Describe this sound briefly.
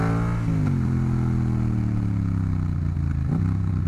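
Yamaha MT-07's parallel-twin through a full Akrapovic titanium exhaust, accelerating away.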